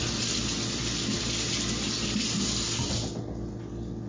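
Kitchen sink tap running as hands are washed under it, then turned off about three seconds in.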